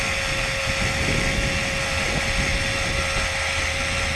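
Cordless electric caulking gun running steadily as it pushes out a bead of urethane windshield adhesive, a steady motor whine, with wind rumbling on the microphone.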